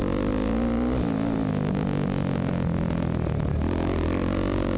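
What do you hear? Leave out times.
KTM 450 supermoto's single-cylinder four-stroke engine, heard from the rider's helmet camera and very loud, its pitch rising and falling again and again as it is revved hard, shifted and backed off under racing load.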